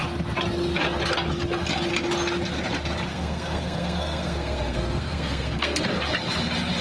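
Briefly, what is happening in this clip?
Diesel engines of a Hitachi hydraulic excavator and idling dump trucks running steadily, with scattered knocks and clatter as soil and stones drop into the steel truck bed.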